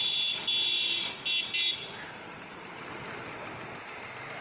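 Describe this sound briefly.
Street traffic noise with a vehicle horn honking in four short blasts.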